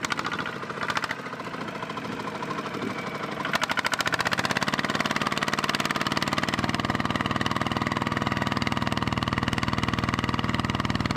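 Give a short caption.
Two-wheel walking tractor's single-cylinder diesel engine running under heavy load, pulling a loaded rice trailer through deep mud with its wheels churning.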